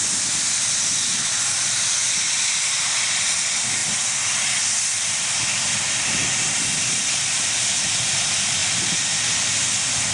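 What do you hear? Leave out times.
Jet engines of an American Airlines Boeing 757 at taxi power.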